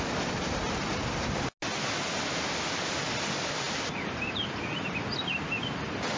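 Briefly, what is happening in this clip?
Waterfalls rushing as a steady hiss of falling water, heard in several spliced takes.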